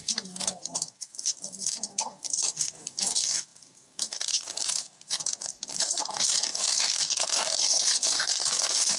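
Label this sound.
card pack wrapper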